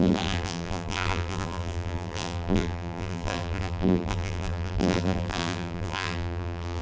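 Flexible metal conduit being handled and pushed into the plastic mounting back plate of a Tesla Gen 3 Wall Connector: a series of irregular clicks and light knocks.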